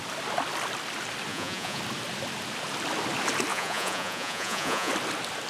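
Choppy lake waves washing and splashing against rocks at the water's edge: a steady rushing wash with small splashes here and there.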